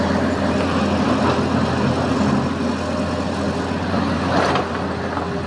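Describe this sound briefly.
The diesel engines of a Tata Hitachi Zaxis 220LC excavator and a laden tipper truck run with a steady low drone.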